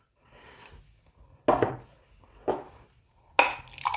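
Thick blended tomato juice poured from a blender jug into a drinking glass, with three short clinks of glass about a second apart.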